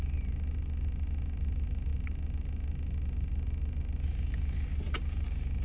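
Steady low rumble of a running car heard from inside the cabin, with a couple of faint clicks near the end.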